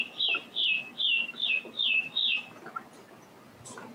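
A songbird singing a run of repeated down-slurred chirps, about two and a half a second, that stops after about seven notes.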